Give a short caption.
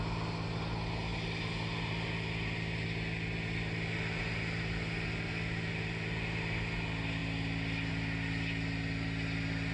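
Hot-water high-pressure washer running at about 250 bar: the machine's steady drone under the hiss of the jet spraying a brick wall.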